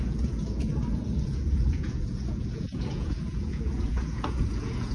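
Steady low hiss with a low rumble underneath.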